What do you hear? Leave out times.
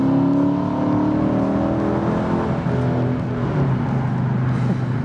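Dodge Challenger's 5.7-litre Hemi V8 accelerating, heard from inside the cabin.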